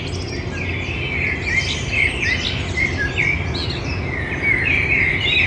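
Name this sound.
birds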